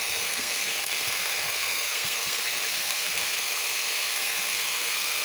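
Ridge gourd and potato pieces frying in a little oil in a kadai, giving a steady, even sizzle.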